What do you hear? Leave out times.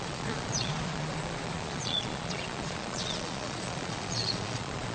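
Small birds chirping outdoors.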